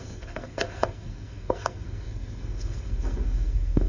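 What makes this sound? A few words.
stick scraping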